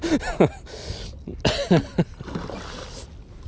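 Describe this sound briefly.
Hooked musky splashing and thrashing at the surface beside the boat.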